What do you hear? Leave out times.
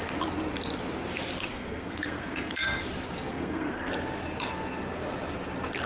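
Close-up eating sounds: chewing, with scattered small clicks and taps as a plastic spoon scoops rice from a plate.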